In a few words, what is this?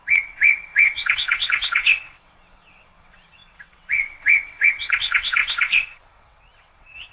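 bird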